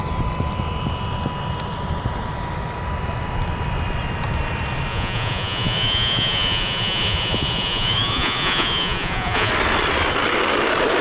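Twin electric motors and propellers of a P-38 model airplane landing. A steady whine steps up in pitch about halfway, rises and then falls away as the throttle comes off near the end, and a louder rushing noise follows.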